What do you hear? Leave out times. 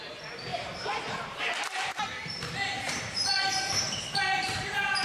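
Gym sound of a youth basketball game: a basketball bouncing on the hardwood, with players and spectators shouting indistinctly, all echoing in the hall.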